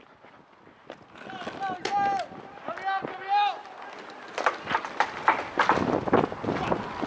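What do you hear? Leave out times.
Distant shouting.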